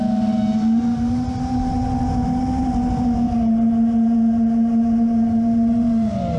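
FPV quadcopter's motors whining at a steady pitch in flight, the pitch dipping lower near the end as the motors slow.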